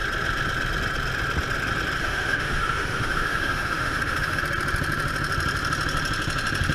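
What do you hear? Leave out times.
Indian Sport Scout's flathead V-twin idling steadily, with other motorcycles running close by.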